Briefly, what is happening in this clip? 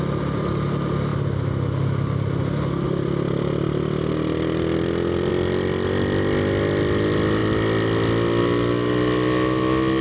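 Honda Revo Absolute's single-cylinder four-stroke engine with an aftermarket Tsukigi exhaust, heard while riding. The engine note first falls away.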